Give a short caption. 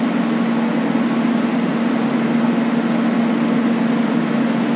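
Steady mechanical hum of shop equipment.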